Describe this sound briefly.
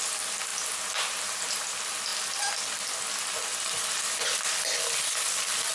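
Chopped onion sizzling as it sautés in hot oil in a kadhai, stirred with a steel ladle.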